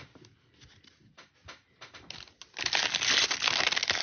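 Foil wrapper of a Bowman Draft trading card pack loudly crinkling and tearing as it is ripped open by hand, starting about two and a half seconds in, after a few faint taps of cards being handled.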